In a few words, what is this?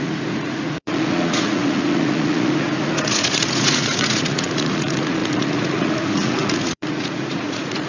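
plastic packaging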